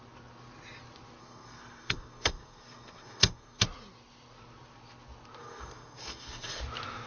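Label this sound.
pipe knocks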